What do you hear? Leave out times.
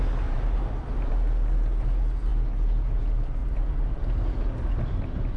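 Steady city street noise heard from a moving bicycle: traffic with a constant deep rumble and no single event standing out.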